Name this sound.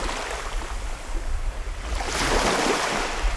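ocean waves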